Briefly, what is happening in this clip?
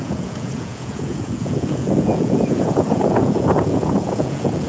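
Street traffic: vehicle engines and tyres going past, with wind buffeting the phone microphone.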